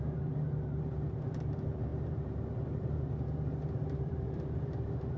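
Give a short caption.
Heavy truck's diesel engine running with steady road and tyre noise, heard from inside the cab while cruising at speed.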